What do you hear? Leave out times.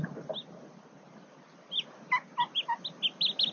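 Newly hatched mallard ducklings peeping.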